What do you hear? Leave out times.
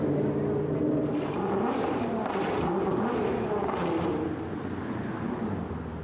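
Performance car engines accelerating and passing.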